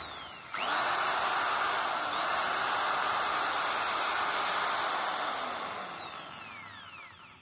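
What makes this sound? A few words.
electric drill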